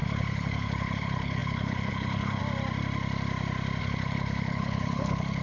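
Motorcycle engine running at a steady low speed as the bike rolls slowly along: an even, low drone with a fast, regular pulse and no revving.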